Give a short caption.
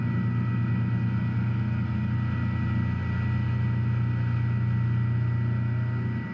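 Doosan DVF-8000T five-axis CNC mill cutting a block of Ti-6Al-4V titanium under flood coolant. A steady, loud machine hum carries a thin high whine.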